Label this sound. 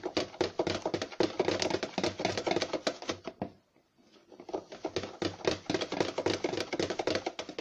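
whisk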